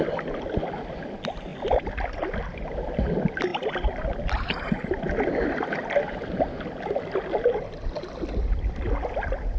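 Sea water sloshing and lapping against a camera held at the water surface, with irregular small splashes and gurgles and a low rumble of water moving over the microphone.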